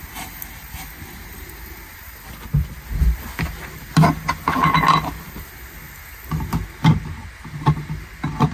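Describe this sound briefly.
Stainless steel mess kit pieces being handled: scattered clinks, knocks and scrapes of metal.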